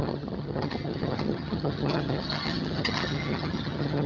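Passenger train coaches running through a junction: a continuous rumble of steel wheels on the rails with frequent clicks and clatter as the wheels cross rail joints and pointwork.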